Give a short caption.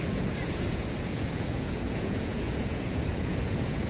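Steady rushing noise of sea surf and wind buffeting the microphone.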